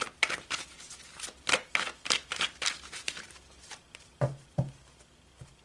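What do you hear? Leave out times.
Tarot deck being shuffled by hand.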